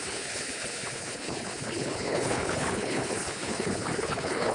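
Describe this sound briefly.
Rushing noise of skiing downhill: wind buffeting the phone microphone and skis hissing over the snow.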